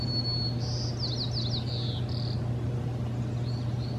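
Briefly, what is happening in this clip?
Songbirds singing.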